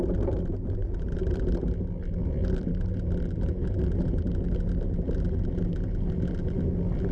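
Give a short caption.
Steady low rumble of wind and rolling tyres from a cyclocross bike being ridden, with frequent short clicks and rattles.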